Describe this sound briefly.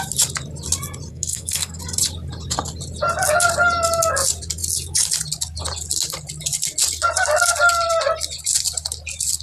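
Small knife peeling shallots on a plastic cutting board: a run of light, irregular clicks and scrapes over a steady low hum.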